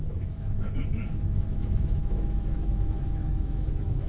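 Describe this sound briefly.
Ride noise inside a moving passenger vehicle.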